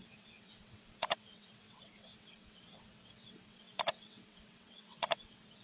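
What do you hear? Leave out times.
Computer mouse clicking.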